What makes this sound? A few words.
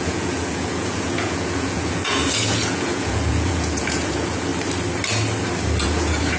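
ladle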